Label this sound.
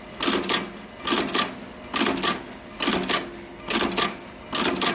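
button attaching machine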